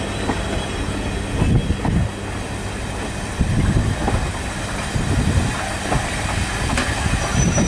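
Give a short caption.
Passenger coaches rolling slowly past on jointed track, their wheels knocking over the rail joints.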